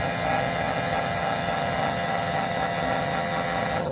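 MaxiTrac 300 LPM 12-volt portable air compressor running steadily under load as it pumps a 2-gallon tank up to about 120 psi. About four seconds in it cuts off and its pitch drops as the motor winds down, leaving a lower engine-like idle.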